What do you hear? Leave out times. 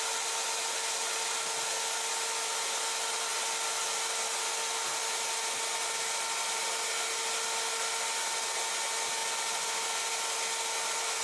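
Electric wood router in a router table running loud and steady while routing a slot in a pine board.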